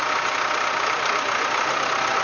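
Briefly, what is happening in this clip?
Tractor diesel engines running while ploughing. First a vintage tractor pulls a mounted plough.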